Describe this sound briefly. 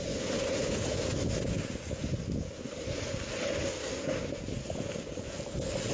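Wind rushing over a phone's microphone while snowboarding downhill at speed, mixed with the hiss of the snowboard sliding and scraping over groomed snow. It is a constant rumbling noise that swells and eases.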